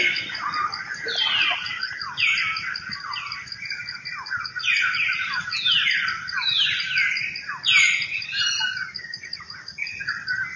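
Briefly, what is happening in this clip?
Wild birds chirping in many short, falling calls over a steady high insect trill.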